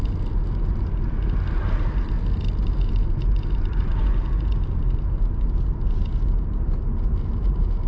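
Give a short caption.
Car driving slowly along a street, heard from inside the cabin.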